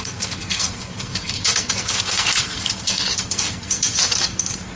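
Bamboo skewers being wetted for soaking, rubbed and rolled by hand in a little water on a stainless steel plate: faint, irregular clicks and rattles of the sticks against each other and the metal.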